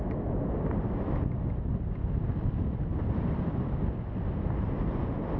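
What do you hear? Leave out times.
Airflow in paragliding flight buffeting the microphone: steady, loud, deep wind rumble.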